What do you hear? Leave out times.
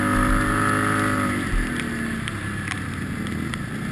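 ATV (quad bike) engine running under way, heard from on board, its pitch rising and falling with the throttle.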